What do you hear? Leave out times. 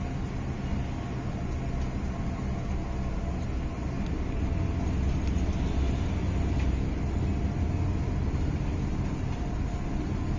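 Steady engine drone and road noise of a Hino-chassis express coach bus on the move.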